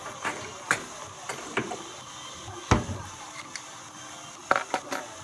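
A string of sharp clicks and knocks from things being handled and set down on a wooden bench, with one heavier thump about halfway through and a quick cluster of clicks near the end.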